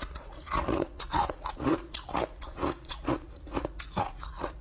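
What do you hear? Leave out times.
Ice cubes being bitten and crunched between the teeth.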